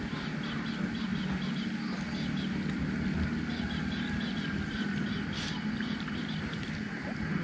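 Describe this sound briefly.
Fishing reel being cranked to retrieve a lure.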